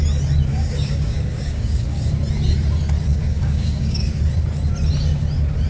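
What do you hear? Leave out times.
Many small birds chirping and twittering over a steady low hum.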